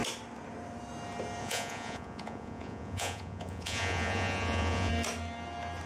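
Hand pruning shears snipping through willow rods, five sharp snaps about a second or so apart, over a steady humming background.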